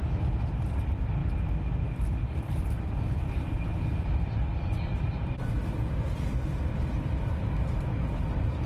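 Steady low rumble and running noise of a moving vehicle, with a faint high whine above it.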